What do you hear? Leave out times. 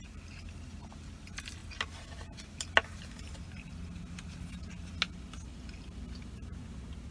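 Close-up eating sounds: chewing and small clicks of a plastic fork and chopsticks against takeout food and containers.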